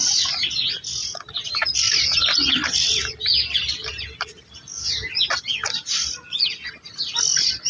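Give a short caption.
Small birds chirping throughout: many short, high chirps overlapping one another.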